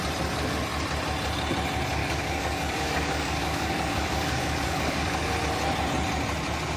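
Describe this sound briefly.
Heavy diesel engine running steadily with a fast, low throb, from a concrete mixer truck discharging concrete down its chute into an excavator's bucket.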